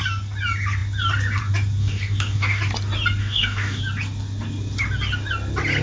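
Many small birds chirping in quick, overlapping short calls, with a steady low hum underneath.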